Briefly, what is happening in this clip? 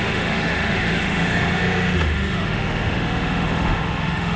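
Adventure motorcycle's V-twin engine running steadily as the bike rides along a dirt road, with a steady rush of road and wind noise over it, heard from the bike's own camera.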